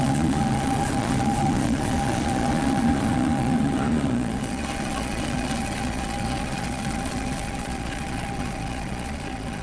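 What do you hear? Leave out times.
British Rail Class 50 diesel locomotive running light past, its English Electric 16-cylinder engine working with a steady whine over the top.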